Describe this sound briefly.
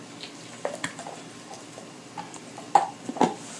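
A dog gnawing on a raw beef rib bone: irregular wet crunches and clicks of teeth on bone.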